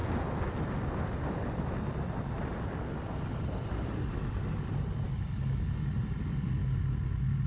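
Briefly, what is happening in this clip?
Motorcycle engine running under heavy wind rush at highway speed.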